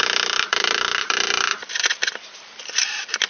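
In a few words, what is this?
cordless drill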